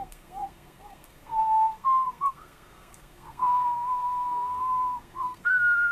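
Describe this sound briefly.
A person whistling a slow tune: a few short notes.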